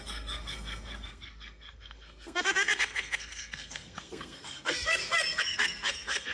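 A woman laughing through tears in quick, high-pitched pulses. The laughter drops away a second or two in, comes back, and is loudest from about four and a half seconds in.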